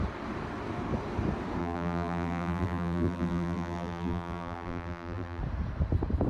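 Distant steady rumble of an Emirates Airbus A380's four jet engines, mixed with wind buffeting the microphone in irregular gusts that grow heavier near the end.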